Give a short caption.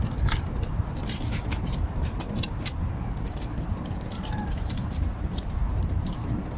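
Sandwich wrappers crinkling in short, scattered rustles as hotdog sandwiches are unwrapped and handled, over a steady low rumble.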